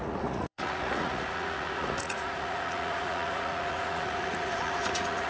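Steady mechanical drone with two steady tones over a low rumble, dropping out for an instant about half a second in, with a few faint light clinks later on.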